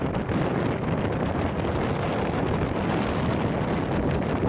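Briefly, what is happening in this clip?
Wind buffeting the microphone on a sailboat under way, with water rushing along the hull.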